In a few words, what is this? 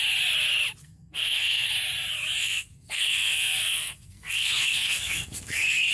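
greater coucal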